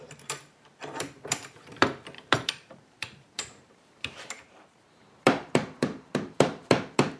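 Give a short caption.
Hammer blows on the wooden leg and rocker joint of a Shaker rocking chair, driving a freshly glued joint home. The blows come as sharp knocks in irregular groups.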